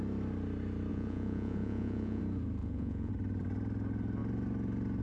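CFMoto 1000 ATV's V-twin engine running at steady revs while riding. A little over two seconds in, the revs drop and the engine holds at a lower pitch.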